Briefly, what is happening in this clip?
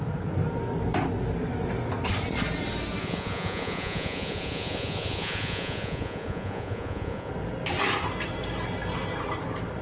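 Flush of a commuter-train toilet's stainless-steel bowl.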